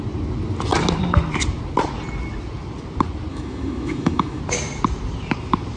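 Tennis ball bounced on a hard court before a serve: a string of sharp, irregularly spaced thuds, the loudest about half a second in.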